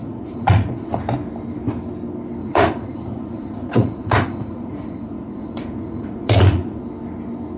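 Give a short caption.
Grey plastic vacuum cleaner housing being handled and fitted together: a dozen or so scattered clicks and knocks of plastic parts, over a faint steady hum.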